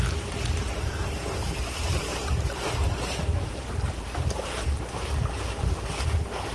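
Wind buffeting the microphone in uneven low gusts, over the wash of sea water around a boat.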